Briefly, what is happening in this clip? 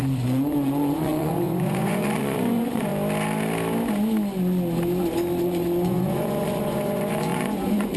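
Rally car's engine heard from inside the cabin while the car is driven hard, the pitch climbing and falling with throttle and gear changes.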